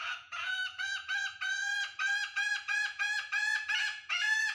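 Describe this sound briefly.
Domestic hen giving the long 'ngekek' cackle, a hen's call for the rooster.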